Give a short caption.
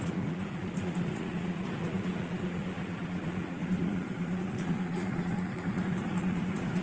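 Steady low mechanical hum, like a motor or fan running.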